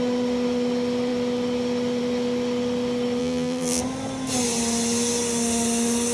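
PTO-driven hydraulic pump on a tilt-and-slide recovery truck running under load with a steady hum while the bed is moved by its control lever. The hum briefly rises in pitch about four seconds in, and a high hiss comes in soon after.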